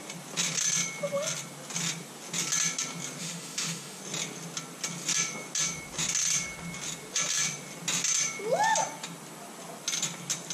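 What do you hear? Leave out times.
Metal monkey-bar frame clanking as a child swings hand over hand along the bars.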